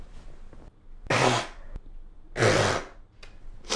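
A woman blowing her nose into a tissue twice, each blow about half a second long, with a shorter sharp sniff or blow near the end.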